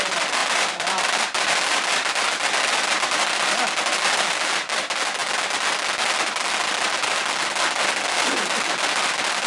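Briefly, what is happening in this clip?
Rapid-fire fireworks going off in a loud, dense, unbroken stream of cracks and pops.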